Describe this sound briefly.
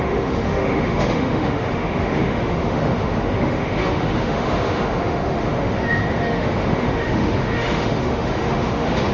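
Steady low rumbling hiss from a 1929 Sentinel steam waggon's vertical boiler and firebox, with a few faint, short high whistles over it.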